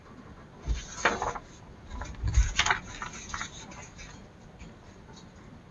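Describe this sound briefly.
A paper page of a coloring book being turned by hand.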